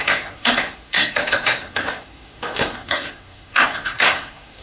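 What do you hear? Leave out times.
Metal hand tools, open-end wrenches and hex keys, clinking and clattering as they are handled and set down on a wooden workbench.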